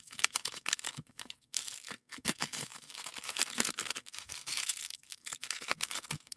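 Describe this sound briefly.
Thin clear plastic packaging bags crinkling and rustling as hands handle them and slip small items inside, in bursts with a few brief pauses.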